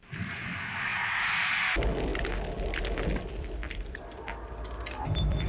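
Action-film soundtrack effects: a hissing noise for about the first two seconds, then a low rumble with scattered clicks and knocks, and a steady high tone that comes in near the end.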